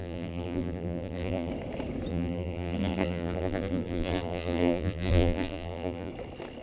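Mountain bike ridden fast down a dirt trail: the tyres make a steady rumble on the dirt while the bike rattles and clicks over bumps, with a heavier knock about five seconds in.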